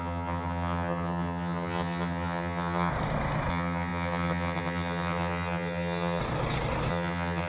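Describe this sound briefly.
Volvo FH4 tractor unit's 460 hp Euro 6 13-litre straight-six diesel idling steadily.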